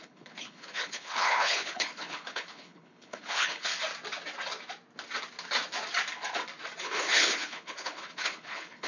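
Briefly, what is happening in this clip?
Inflated 260 latex modelling balloons being twisted into bubbles by hand, the rubber rubbing and squeaking against itself in irregular bursts.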